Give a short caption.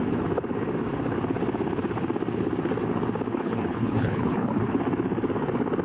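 Mil Mi-171Sh twin-turboshaft transport helicopter running at hover power close to the ground, its engine and main-rotor noise loud and steady throughout.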